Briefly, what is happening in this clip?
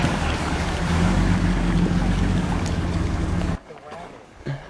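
4x4 engine running steadily at low revs while the vehicle crawls over rocks, a low, even rumble.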